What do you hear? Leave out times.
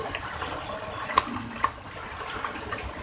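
Steady sizzling of food frying in a marble-coated non-stick pan.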